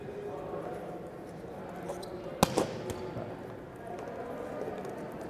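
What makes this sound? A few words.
volleyball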